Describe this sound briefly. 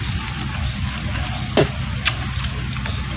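A few sharp clicks of snail shells being handled and cracked while eating.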